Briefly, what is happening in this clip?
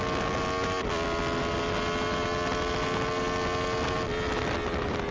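Sport motorcycle engine heard from onboard at race pace. The pitch climbs under hard acceleration.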